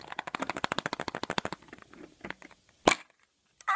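Plastic surprise-egg capsule being handled and opened: a rapid run of small plastic clicks for the first couple of seconds, a few scattered clicks, then one loud sharp snap about three seconds in as the capsule pops apart.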